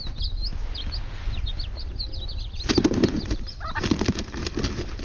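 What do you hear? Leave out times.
Wild turkey gobbler attacking a tom decoy: several bouts of heavy wing-beating and scuffling.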